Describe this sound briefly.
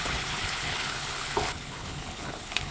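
Food sizzling in a frying pan, stirred with a utensil that clicks and scrapes against the pan now and then.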